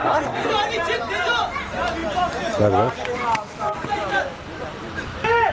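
Several men's voices calling out and chattering over one another, the hubbub of players and onlookers at a football match.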